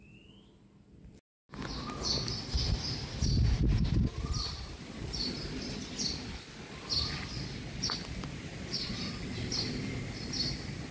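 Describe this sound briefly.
Small birds chirping outdoors: many short, high chirps repeat steadily.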